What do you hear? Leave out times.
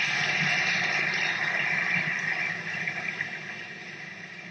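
Audience applauding.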